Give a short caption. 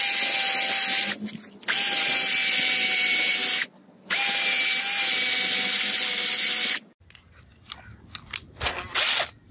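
Cordless drill running at speed with a steady whine and loud hiss, spinning an angle-grinder armature clamped by its shaft in the chuck.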